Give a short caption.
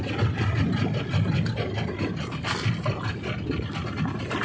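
A small fishing boat's engine running steadily as the boat moves along while trolling, with noise from wind and water over it.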